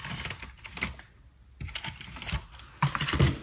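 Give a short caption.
A hard plastic remote-control toy race car being handled up close: plastic rubbing and rattling, with a few sharp clicks and knocks.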